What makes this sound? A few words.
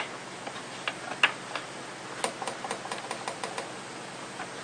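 clock pulley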